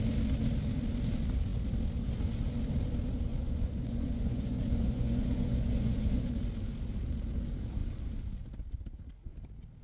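Road and tyre noise heard inside a car driving on a rain-soaked road: a steady drone with a hum and a hiss of wet spray. About eight and a half seconds in it grows quieter and the hiss drops away, leaving faint scattered ticks as the car slows into traffic.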